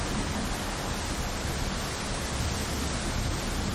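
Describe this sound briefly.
Heavy rain pouring steadily.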